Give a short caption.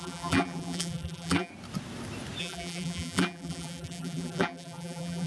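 Meat cleaver chopping raw chicken pieces through the bone on a wooden chopping block.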